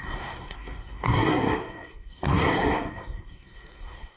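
A covey of Hungarian partridge flushing with a whir of wings, then two shotgun shots about a second apart, each echoing off briefly.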